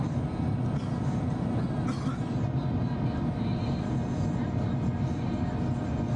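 Airliner cabin noise on approach: a steady roar of engines and airflow heard from inside the passenger cabin, heaviest in the low end, with a few faint steady tones above it.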